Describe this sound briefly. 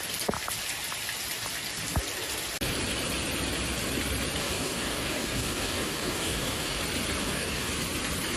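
Heavy rain pouring down with a steady hiss.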